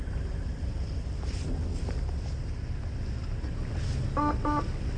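Fishing boat's engine running steadily as a low rumble, with wind on the microphone. About four and a half seconds in, two short beeps sound in quick succession.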